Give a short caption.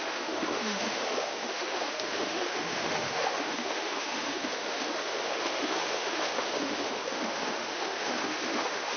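Fast-flowing creek in flood after heavy rain, its muddy current rushing steadily.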